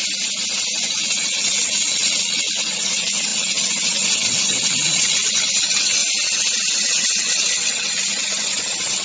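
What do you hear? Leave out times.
3000 W handheld fiber laser welder welding 6 mm aluminium.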